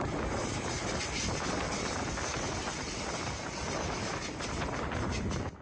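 Oscar H-set electric intercity train rolling past close by as it departs, a loud, steady rush of wheels on rails. It cuts off suddenly near the end.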